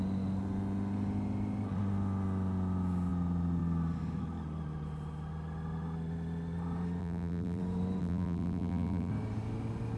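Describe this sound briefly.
Honda CBR650F's inline-four engine through an IXIL aftermarket exhaust, running as the bike is ridden, its revs climbing and falling several times.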